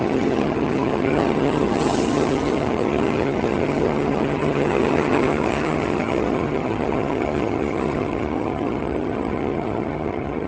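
Kawasaki R68A subway train departing a station, its cars running close past and the sound slowly fading as the last car pulls away. A brief high hiss about one and a half seconds in.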